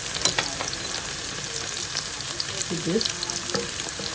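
Chopped onion frying in hot oil in a pan: a steady sizzle with scattered sharp crackles and pops.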